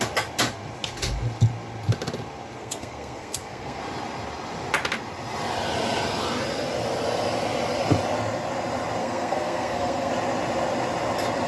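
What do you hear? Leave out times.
A few clicks and knocks.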